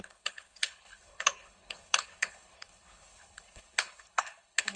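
Metal spoon clinking against a ceramic plate while ground spices are stirred into yogurt: irregular sharp clicks, a few a second, coming faster near the end.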